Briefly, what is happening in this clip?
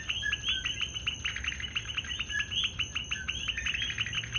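Chorus of common coquí frogs, many short overlapping chirping calls repeating rapidly, over a steady high-pitched whine.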